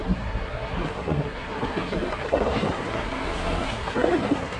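Shallow seawater lapping and splashing close by in short, irregular slaps, with a light wind rumble on the microphone.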